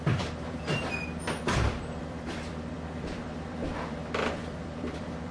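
Casablanca Delta II polished brass ceiling fan spinning, its motor giving a steady low hum. Several irregular knocks and creaks sound over it, the loudest about one and a half seconds in.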